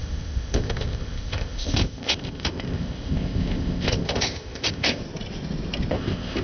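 Sharp irregular clicks and metallic knocks of hands prying at and handling a flat-screen TV's thin sheet-metal chassis and circuit board, over a steady low rumble.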